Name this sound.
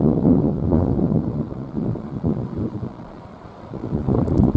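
wind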